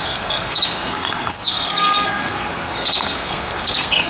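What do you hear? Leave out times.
Several forest songbirds chirping and twittering in short, quick phrases, over a steady high-pitched insect drone.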